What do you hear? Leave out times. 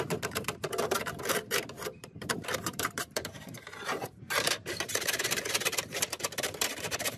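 Hand work on hard laptop parts: scattered sharp clicks and taps.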